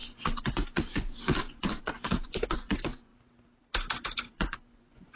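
Typing on a computer keyboard: a quick run of keystrokes for about three seconds, then two shorter runs after brief pauses, over a faint steady hum.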